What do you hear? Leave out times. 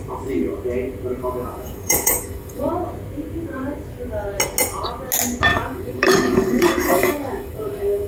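A metal spoon clinking against a mug and a sugar canister as sugar is spooned in.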